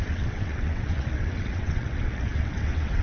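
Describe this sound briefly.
Steady outdoor background noise: a low rumble with a fainter hiss over it, and no distinct bird call.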